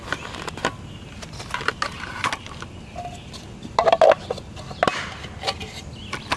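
Plastic bags holding steel wool being handled and packed into a flashlight body: crinkling and rustling with scattered clicks, a louder cluster about four seconds in and a sharp knock about a second later.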